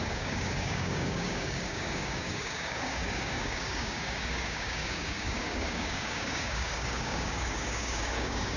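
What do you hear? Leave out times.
Steady street traffic noise, with the low hum of idling vehicle engines.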